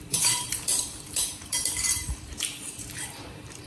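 Metal spoon scraping and clinking against a ceramic bowl as food is scooped, about ten short irregular strokes.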